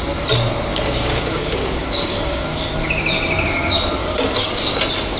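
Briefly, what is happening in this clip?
Outdoor background: scattered short bird chirps over a low steady rumble.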